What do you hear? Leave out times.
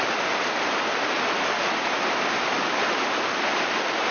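A small stream in flood after a night's thunderstorm, its muddy, turbulent water rushing fast through a concrete channel with a loud, steady rushing noise.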